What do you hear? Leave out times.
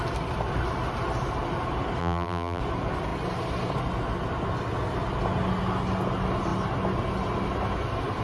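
Steady low rumble of a plow truck driving and pushing snow, heard from inside the cab.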